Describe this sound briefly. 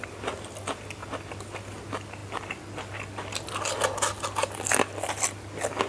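Close-up eating sounds: chewing fried flat rice noodles with frequent crisp crunches of puffed crackers, many small irregular crackles, over a low steady hum.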